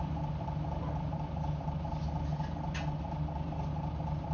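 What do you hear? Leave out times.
Bus engine running steadily, heard from inside the passenger cabin: a constant low hum with a steady higher tone above it, and a few light clicks and rattles.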